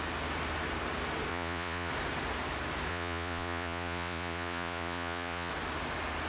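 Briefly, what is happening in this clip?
Passenger train moving slowly, heard from on board.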